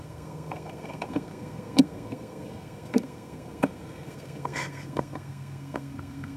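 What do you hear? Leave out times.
Sharp metal clicks and taps of tweezers and needle-nose pliers against the output jack as they fish it up through the jack hole of a hollow-body Epiphone Casino, a dozen or so scattered through.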